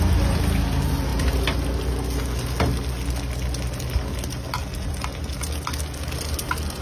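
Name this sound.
frying eggs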